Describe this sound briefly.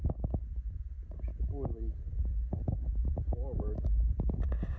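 Indistinct talking over a steady low wind rumble on the microphone, with short knocks and rustles of handling.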